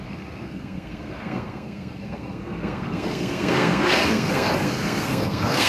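Car wash water jets spraying against the car's windshield and body, heard from inside the cabin: a loud, even hiss that starts about two and a half seconds in and gets louder a second later, over a steady low hum.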